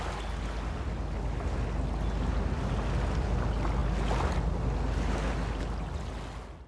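Waves lapping on open water with wind rumbling on the microphone, steady, then fading out to silence about a second before the end.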